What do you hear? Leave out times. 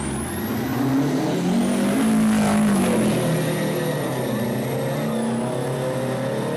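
Two diesel semi-truck tractors launch off the drag-strip start line and accelerate hard down the track.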